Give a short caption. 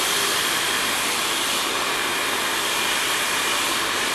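Diva Ultima 5000 Pro hairdryer running steadily on medium heat and medium speed, blowing through its perforated wand attachment: a constant rush of air with a faint steady high whine.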